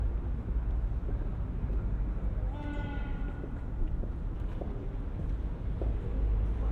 Berlin: Vermessungspunkt Maybachufer / Bürknerstraße - Klangvermessung Kreuzkölln ::: 29.06.2012 ::: 02:12